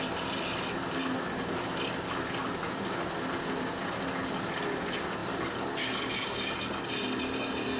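Distek VIP 4400 dissolution vessel washer spraying water from its wash nozzle into a glass dissolution vessel, a steady rushing hiss over a low pump hum. The hiss gets brighter about five and a half seconds in.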